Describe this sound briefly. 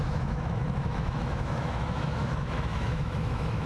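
Steady low rumble of road and engine noise inside a car's cabin while driving at freeway speed.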